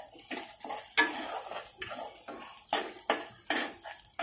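A metal spoon stirring and scraping thick spice paste around a kadhai in a series of short strokes, with one sharp clink of metal on the pan about a second in.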